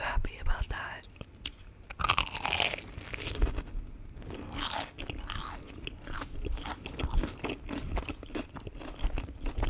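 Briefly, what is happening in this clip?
Close-miked crunchy bites and chewing of a fried Korean corn dog's crisp coating, with many small irregular crackles.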